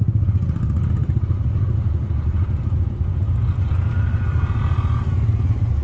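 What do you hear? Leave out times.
A tuk tuk's small engine runs steadily, heard from aboard as it drives through town traffic, with other motorcycles and tricycles close by.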